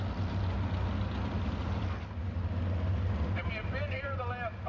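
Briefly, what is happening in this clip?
Diesel semi truck's engine working hard under load while pulling a weight-transfer sled.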